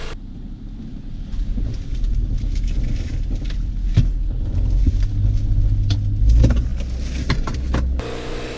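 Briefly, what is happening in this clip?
Jeep Wrangler JL crawling over rock, its engine running at low revs under the rumble of the tyres.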